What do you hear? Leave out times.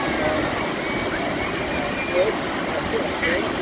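Ocean surf breaking on the beach, a steady wash, with distant voices of people in the water calling and chattering.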